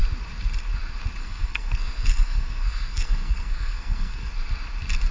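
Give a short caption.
Brompton folding bicycle riding along a cracked asphalt path, with irregular clicks and rattles from the bike over a steady hiss of tyres. Wind buffets the microphone with a constant low rumble.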